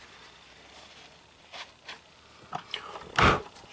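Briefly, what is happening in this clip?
Paper shop towel rustling as it wipes lapping paste off the valve and seat in an aluminium cylinder head.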